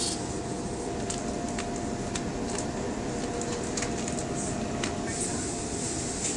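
Steady interior noise of a Waratah A-set electric train carriage: a low rumble and hum with a faint steady tone and a few light clicks.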